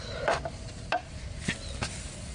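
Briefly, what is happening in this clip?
Scattered sharp taps and clicks as a curved roofing-sheet trap and a hatchet are handled on dry ground.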